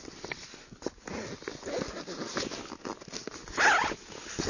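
A zipper on a nylon snowshoe bag being opened, with the bag's fabric rustling and small knocks and scrapes as MSR Lightning Ascent snowshoes are pulled out. A louder rasp comes about three and a half seconds in.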